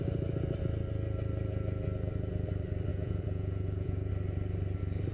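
Motorcycle engines running at a steady road speed, heard from the rider's seat. The note holds even throughout, with no revving, and dips briefly near the end.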